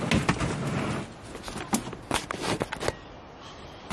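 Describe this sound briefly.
Camp gear being handled at a pickup truck bed: a few scattered knocks and sharp plastic clacks, in small clusters, from containers and lids being moved about.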